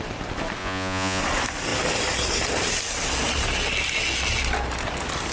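Mountain bikes rolling past on a dirt trail, their knobby tyres running over the packed dirt of a hump roller. The sound swells to its loudest about halfway through as two riders pass, then fades.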